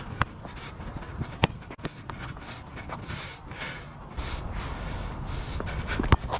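Footsteps and several sharp knocks of a soccer ball being kicked and handled on a hard court surface, the loudest knock near the end. A low rumble sets in a little past halfway.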